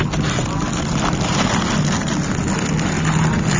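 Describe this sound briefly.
A thin plastic bag of dry cat food crinkling as kibble is shaken out onto asphalt, with many small crackles and clicks, over a steady high hiss.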